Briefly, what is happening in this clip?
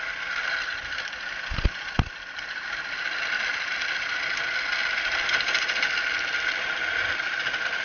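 Craftsman wood lathe running steadily with a wooden spindle spinning as it is worked by hand.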